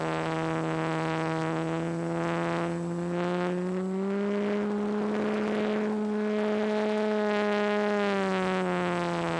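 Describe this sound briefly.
ParkZone T-28 RC plane's electric motor and propeller, heard from an onboard camera.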